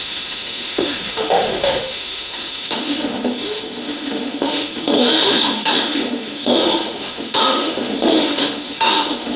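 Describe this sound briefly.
Red chili sambal paste going into hot oil in an aluminium wok: a few knocks.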